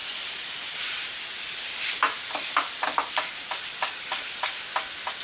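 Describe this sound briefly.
Silicone spatula stirring and scraping snow skin batter in a nonstick frying pan as it cooks and thickens into dough, with a steady sizzling hiss and repeated sharp taps and scrapes of the spatula against the pan.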